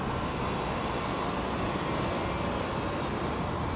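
Steady outdoor background noise, an even hum with no distinct events.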